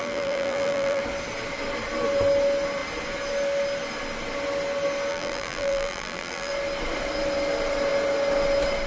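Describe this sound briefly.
Dyson DC33 Multifloor upright vacuum cleaner running with a steady motor whine as it is pushed back and forth over a carpet mat.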